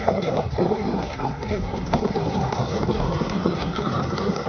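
Water running from an Electrolux countertop water purifier's spout into a plastic cup, a steady filling stream.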